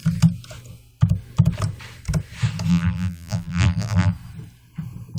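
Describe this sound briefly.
Computer keyboard keys and mouse buttons clicking in an irregular run of quick taps, with low thuds from the desk under them.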